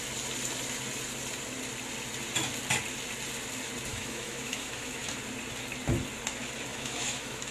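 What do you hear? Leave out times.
Vegetables sizzling steadily in a nonstick frying pan over a gas flame, water just added to the stir-fry.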